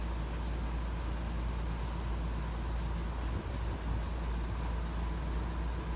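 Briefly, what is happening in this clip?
A moving vehicle, with a steady deep rumble under a rushing hiss of road and wind noise.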